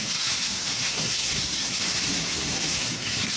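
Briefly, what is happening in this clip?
Wind buffeting a camcorder's microphone as the skier holding it skis downhill: a steady rushing noise with a low rumble.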